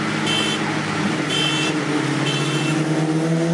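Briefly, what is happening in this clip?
Turbocharged Mitsubishi Lancer Evolution VIII four-cylinder, heard from inside its cabin, accelerating hard on the highway.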